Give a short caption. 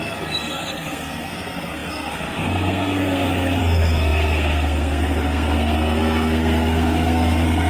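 Heavy FAW JH6 truck's diesel engine working through a steep hairpin bend.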